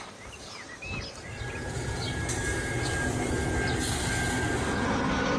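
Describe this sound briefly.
Whole sturgeon on skewers crackling and sizzling over hot charcoal.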